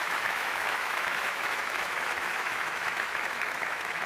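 Studio audience applauding, a steady spell of clapping from a large crowd.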